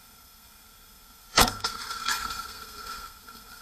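A crossbow fired at a wild boar: one sharp, loud crack about one and a half seconds in. Fainter scuffling and knocks follow and die away over the next two seconds.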